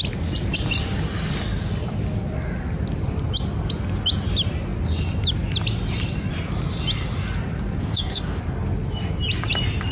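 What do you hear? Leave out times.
Domestic chicken chicks a few days old peeping.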